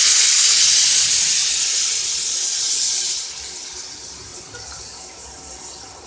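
Tamarind water poured into a pan of shallots and sundakkai vathal frying in hot oil, hissing and sizzling loudly, then dropping to a quieter sizzle about three and a half seconds in.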